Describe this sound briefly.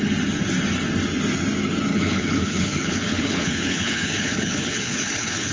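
Double-stack container well cars of an intermodal freight train rolling past: a steady rumble of steel wheels on rail.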